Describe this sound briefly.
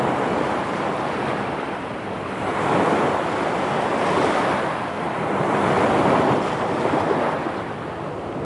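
Small sea waves breaking onto a stony beach.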